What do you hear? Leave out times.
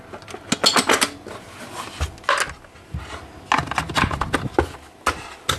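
Parts of a Paslode IM350/90 gas nail gun being handled and fitted by hand.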